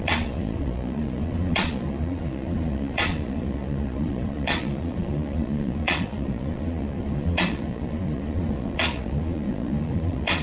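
Mechanical pendulum metronome ticking slowly, one sharp tick about every one and a half seconds. Near the end comes a quick run of several louder knocks.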